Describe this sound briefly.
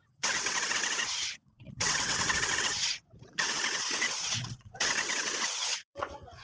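Electric drill boring through the rivets of a Yamaha Sniper 150 clutch housing, widening pilot holes with a larger bit so the rivets can be drilled out.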